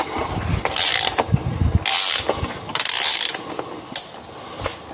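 Ratchet wrench clicking in three short runs, each about half a second, with a single click a little after four seconds in. It is driving a cap-wrench socket to unscrew the oil filter housing cap on the M113 V8 during an oil change.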